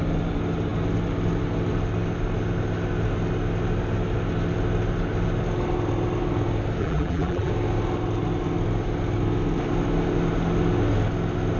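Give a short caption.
Fiatagri 88-94's 3.9-litre turbocharged diesel engine running steadily under load, heard from inside the cab while it drives a BCS Neva R8 eight-disc mower.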